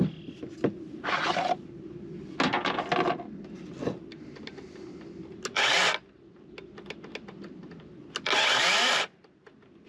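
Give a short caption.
Clicks and knocks as a battery is slid onto a DeWalt DCCS620 20V brushless cordless chainsaw and the saw is handled.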